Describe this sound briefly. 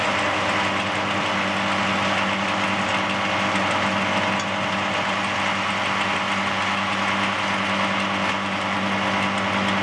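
Agri World FTCD-160.15 tractor-mounted stump grinder at work: the tractor engine and the grinder's rotor running steadily as it chews through stumps, roots and soil, a loud, even drone with a constant low hum.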